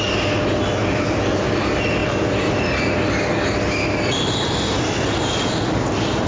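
Steady, loud mechanical din inside an intensive pig shed: a constant low hum and rush of machinery such as ventilation fans, with thin high squeals wavering over it.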